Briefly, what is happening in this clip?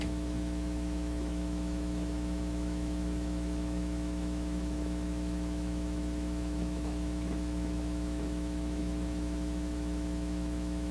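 Steady electrical mains hum over a hiss of static.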